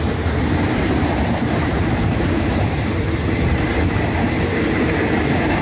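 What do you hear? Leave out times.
Diesel locomotive GEK 4016 hauling a passenger train past.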